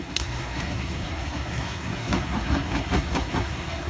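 Steady wind rumble on an outdoor microphone, with a few faint footsteps on wooden steps in the second half.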